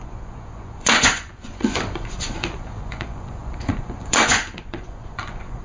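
Pneumatic nail gun firing twice into wood, about three seconds apart. Each sharp shot is followed by a softer click.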